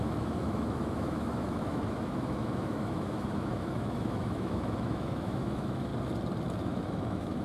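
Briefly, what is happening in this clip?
Steady drone of motor fishing boats' engines mixed with the continuous wash of surf and wind.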